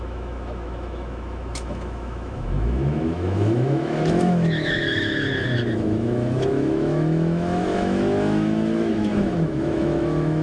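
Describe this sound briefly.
Volkswagen Golf III 16V's four-cylinder engine heard from inside the car on a competition run.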